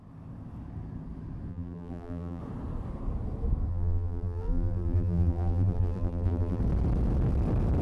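Zero FX electric motorcycle accelerating hard, mostly wind buffeting on the microphone and road noise, growing louder as the speed builds, with a faint rising whine from the electric motor. The sound cuts off suddenly near the end.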